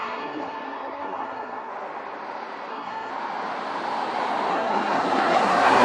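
2019 Porsche Cayenne Turbo's twin-turbo V8 and tyres on the road as the SUV drives past, growing steadily louder to a peak about six seconds in. Its engine pitch drops briefly in the first second.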